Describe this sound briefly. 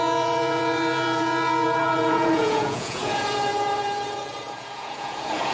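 WDP-4 diesel locomotive sounding its horn in two long blasts over the low drone of its engine.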